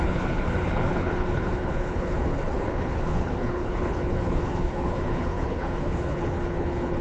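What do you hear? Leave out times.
Tobu 10030 series electric train running at speed, heard from inside the car near its under-floor line breaker: a loud, steady rumble from wheels and track with a few steady humming tones.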